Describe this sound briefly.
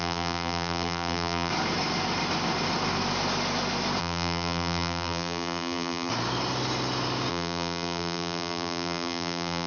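Daewoo turbocharged diesel engine running on a test stand, its speed raised in several steps.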